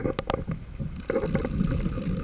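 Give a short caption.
Wind rumbling on the microphone over breaking surf.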